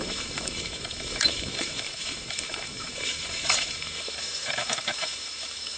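Mountain bike rolling over dry leaves and rocky trail, a low crunching hiss with scattered small clicks and rattles, and one sharp knock about one and a half seconds in.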